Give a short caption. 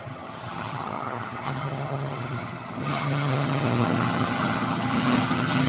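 Škoda Fabia rally car driven hard, its engine revving up and dropping back again and again as it shifts gears.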